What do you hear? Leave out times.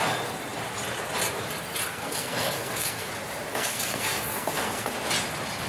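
Double-stack intermodal freight cars rolling past close by: steady wheel-on-rail noise packed with rapid clicking over rail joints.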